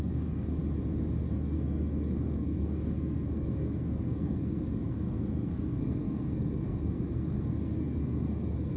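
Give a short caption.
Steady cabin drone of a Boeing 737-700 in flight: the CFM56-7B turbofan engines and the rush of air past the fuselage, heard from inside the cabin as a loud, even, low rumble with a steady deep hum beneath it.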